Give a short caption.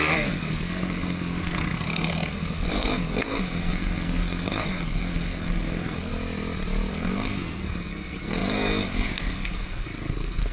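Dirt bike engine heard close up from the rider's own bike, revving up and down as it rides a rough, rutted trail.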